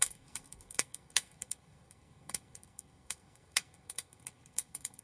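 Small campfire of split kindling crackling: irregular sharp pops and snaps, a few a second, starting just after a moment of silence.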